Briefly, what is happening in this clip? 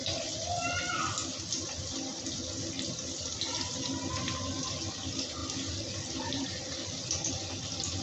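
Paneer cubes frying in mustard oil in a kadhai: a quiet, steady sizzle with scattered small crackles and pops.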